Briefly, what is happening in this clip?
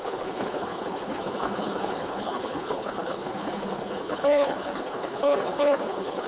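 Veteran motorcars running steadily in a crowd.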